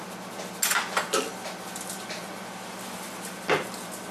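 Kitchen handling noises: a plastic spice shaker and a fork clicking and knocking on a tiled counter. There is a cluster of sharp clicks about a second in and one louder knock near the end, over a steady low hum.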